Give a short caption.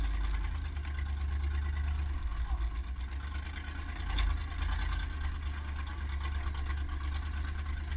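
Full-size truck driving along a dirt trail, its engine running under a heavy low rumble that swells and eases, heard from a camera mounted on the outside of the door.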